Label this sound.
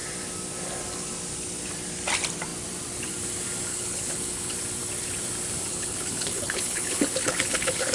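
running water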